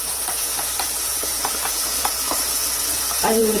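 Oil and ghee sizzling steadily in a pressure cooker as onions and tomatoes fry, with a few sharp crackles scattered through.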